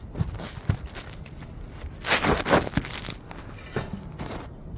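Close rustling and crinkling with a few light knocks, loudest for about a second a little past the middle: handling noise of the phone rubbing against plastic sheeting.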